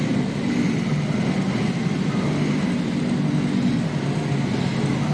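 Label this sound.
scooter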